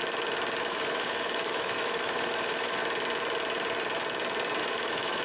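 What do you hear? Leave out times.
Steady, unchanging hum and hiss with several constant tones.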